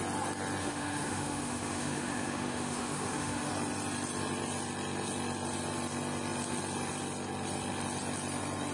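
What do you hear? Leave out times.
Backpack brush cutter's small petrol engine running steadily at working speed as its trimmer head cuts grass, holding an even pitch throughout.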